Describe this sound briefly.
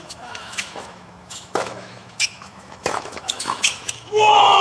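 Tennis point on a hard court.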